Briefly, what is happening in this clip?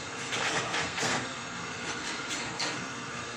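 Plastic-gloved hands handling a stuffed whole chicken in a glass baking dish.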